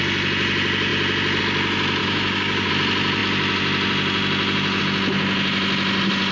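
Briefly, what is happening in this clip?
Semi-truck diesel engine idling steadily.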